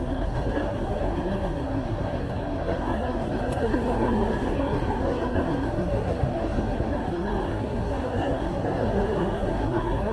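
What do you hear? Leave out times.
Loaded coal hopper cars of a freight train rolling steadily past, a continuous rumble of steel wheels on the rails.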